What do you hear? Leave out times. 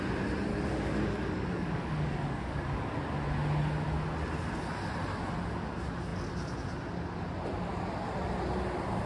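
Road traffic: a steady rumble of passing cars.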